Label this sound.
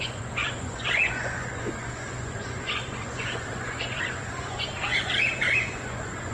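birds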